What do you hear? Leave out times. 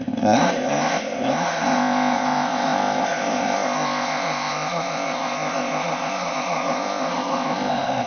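Mini chainsaw cutting mango tree branches.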